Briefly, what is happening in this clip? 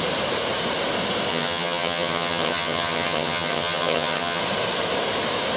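A small forest mountain brook flowing, a steady rushing of water.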